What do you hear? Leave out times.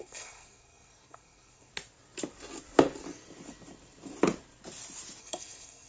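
Hands scooping and pouring coarse acorn flour between a woven basket and an aluminium pan: soft rustling, with a few sharp knocks against the pan.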